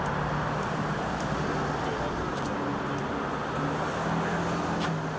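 Steady street traffic noise with the low hum of idling vehicle engines.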